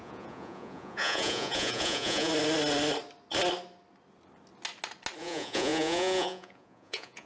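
Air impact wrench running in three bursts as it loosens a car's wheel lug nuts: a long one of about two seconds, a short one, and another of about a second. Its pitch wavers up and down within each burst.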